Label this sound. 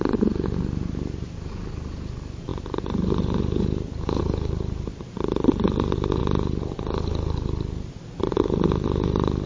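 cat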